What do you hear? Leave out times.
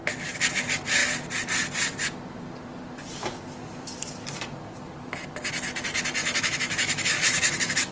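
Soft pastel sticks scratching across toothed pastel paper in quick back-and-forth strokes.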